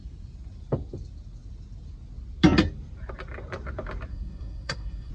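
Handling a stovetop kettle and a ceramic mug on a wooden worktop: two light knocks, then a loud clunk, followed by a run of quick small taps and one last sharp tap, over a low steady rumble.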